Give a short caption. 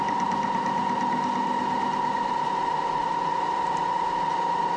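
Moore jig borer running, its spinning boring head cutting a radius in a metal part. A steady high whine sounds throughout, with a lower hum that swells and fades a few times.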